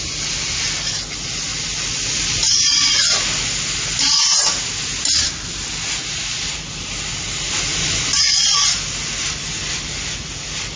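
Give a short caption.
Grated carrots sizzling in ghee in an iron kadhai, a metal spatula stirring and scraping against the pan in about a dozen irregular strokes over a steady hiss; the carrots are being sautéed in ghee before milk goes in.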